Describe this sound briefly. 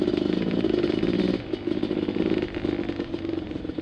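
Suzuki LT500R Quadzilla quad's 500 cc two-stroke single-cylinder engine running under way, its revs rising and falling again and again as the throttle is worked.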